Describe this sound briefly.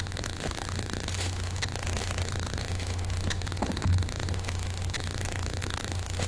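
Hands shuffling a stack of foil-wrapped SPX basketball card packs: rapid, irregular rustling, scraping and crinkling of the wrappers against each other.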